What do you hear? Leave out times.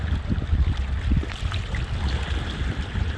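Wind buffeting the microphone with a low rumble over small waves lapping against a muddy, rocky riverbank.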